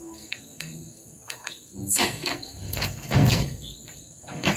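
Wooden-framed window being pulled shut: a few light clicks, scraping and knocking of the frame, loudest just after three seconds, then a sharp knock near the end as it closes.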